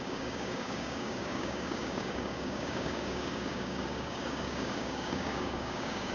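Oxy-fuel cutting torch on a Linde CM-75 Cadet track burner, with the cutting oxygen on, hissing steadily as it cuts through steel plate.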